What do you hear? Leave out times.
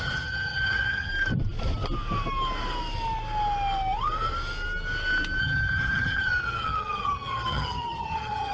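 Police car siren wailing, heard from inside the patrol car: the tone jumps up, climbs slowly.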